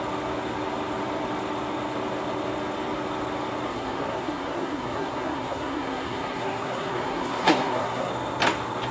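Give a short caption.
Poreba TPK-80/3M heavy-duty engine lathe running with a steady hum from its drive.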